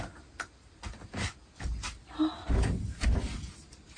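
A cat crunching dry kibble from a bowl: irregular small crunches and clicks, with a few low knocks around the middle.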